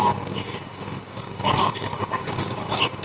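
A foam sponge dabbing and rubbing paint onto the clay-covered surface of a glass bottle: faint, irregular scuffs and pats.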